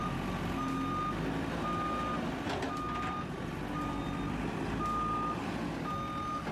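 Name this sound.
backhoe loader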